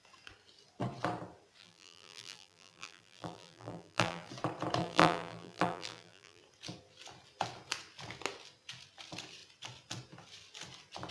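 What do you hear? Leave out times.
Plastic cling film crinkling and rustling as it is pulled off the roll and pressed down by hand over a tray of dough balls, in irregular crackles with a few louder handfuls.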